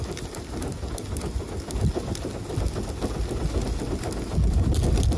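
Catfish steaks sizzling and crackling in a wire grill basket over charcoal, with scattered sharp crackles. A low rumble underneath grows louder about four seconds in.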